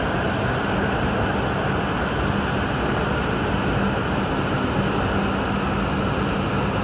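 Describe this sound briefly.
E5 series Shinkansen bullet train pulling in along the platform.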